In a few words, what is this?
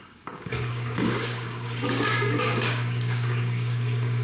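water pump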